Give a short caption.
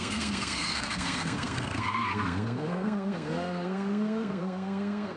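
Skoda Fabia R5 rally car's turbocharged four-cylinder engine at full attack through a tight bend.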